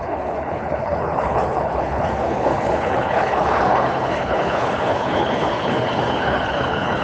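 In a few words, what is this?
subway train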